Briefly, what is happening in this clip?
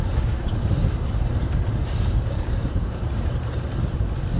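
Wind rushing over the microphone of a camera riding on a moving bicycle, mixed with road traffic noise.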